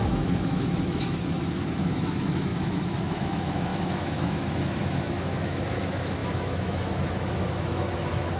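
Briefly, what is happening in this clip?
Rice combine harvester running steadily under load, its diesel engine and threshing machinery working as it cuts and threshes the crop.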